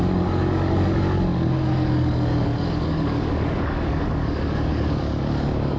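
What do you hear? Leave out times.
Italika 200 cc motorcycle engine running under way at road speed, its pitch stepping up and down several times as the revs change.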